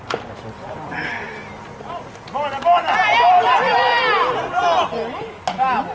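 A single sharp crack as a pitched baseball reaches home plate, a moment after the pitcher's release. A little later, high voices shout and call out loudly for a few seconds.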